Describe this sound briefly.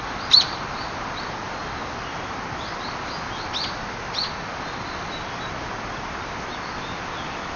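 Small birds chirping.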